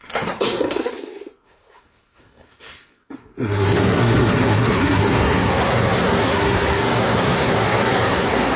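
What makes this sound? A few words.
vacuum cleaner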